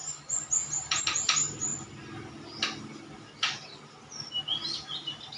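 Small birds chirping: a quick run of high, falling chirps about half a second in, then scattered shorter calls near the end, with two sharp clicks in between.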